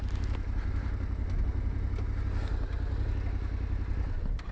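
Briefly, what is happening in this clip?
Yamaha adventure motorcycle's engine running with a steady low rumble as the bike slows and pulls over to a stop, with a few light clicks.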